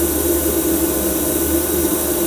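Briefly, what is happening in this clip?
TIG welding arc burning steadily, a constant hiss over a low hum, with the welding current turned down to about 65 amps, where it is running right.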